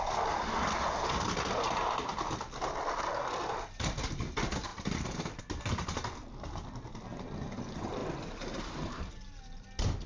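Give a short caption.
Die-cast toy car rolling fast down a gravity race track.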